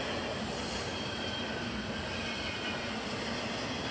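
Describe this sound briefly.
Double-stack intermodal freight train's cars rolling past at close range: steady noise of steel wheels on the rails.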